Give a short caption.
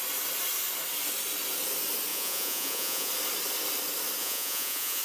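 Plasma cutting torch on an Arcdroid robot arm, its arc cutting through steel plate.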